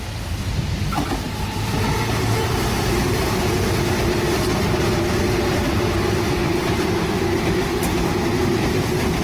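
Sydney Trains double-deck electric train running past close by: steady electric motor hum over wheel-on-rail rumble, growing louder about one and a half seconds in.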